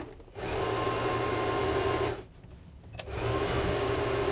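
Usha Janome Fashion Maker electric sewing machine running, stitching a decorative embroidery stitch. It runs in two bursts of about two seconds each, with a short stop between.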